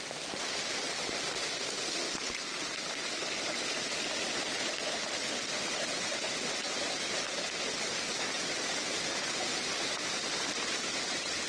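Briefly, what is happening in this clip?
Hail storm: hailstones and rain pelting pavement and ground, a dense steady hiss with many sharp ticks of single stones striking.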